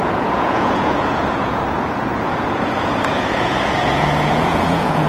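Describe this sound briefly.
Steady outdoor rushing noise.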